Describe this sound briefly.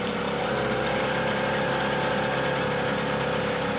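Small engine of a log splitter running steadily, driving its 13 gpm two-stage hydraulic pump.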